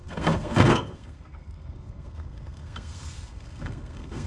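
Plastic leaf-chute tube of a riding mower's bagger being handled and fitted back together: loud scraping and rustling of plastic in the first second, then a few faint knocks.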